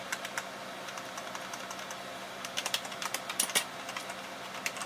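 Typing on a computer keyboard: irregular key clicks, with a quick run of keystrokes around three seconds in, over a steady background hum.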